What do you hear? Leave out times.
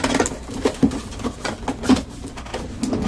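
Trading card packs and wrappers crinkling and tearing as they are opened, with repeated short rustles and taps of cards being handled.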